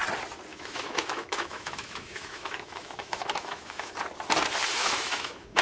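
Folded paper instruction sheet being opened out and smoothed flat by hand, crinkling and rustling irregularly, with a louder rustle about five seconds in and a sharp crackle just before the end.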